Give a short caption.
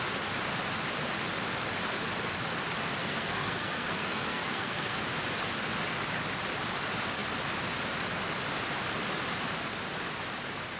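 Waterfall: a steady rush of falling water.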